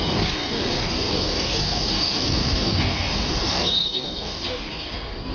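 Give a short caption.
Car assembly-line conveyor machinery running with a steady mechanical rush as the overhead carrier lowers a car body onto its axles.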